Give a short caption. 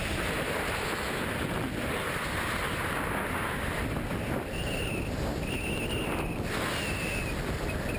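Wind rushing over the GoPro's microphone during a tandem descent under an open parachute: a steady, loud rush of wind noise.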